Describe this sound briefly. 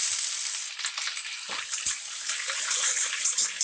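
Bok choy stir-frying in a stainless steel wok: a few sharp clinks of the metal spatula on the wok.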